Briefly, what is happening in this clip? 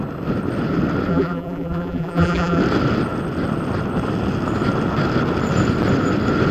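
Wind rushing over the microphone of a camera on a mountain bike rolling down bare granite, with the rumble of the tyres on the rock and a steady high hum.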